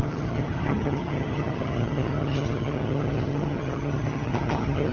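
Alstom R160A subway train on the New York L line running along the track, heard from inside the car: a steady rumble of wheels on rail with a constant low hum from the traction motors.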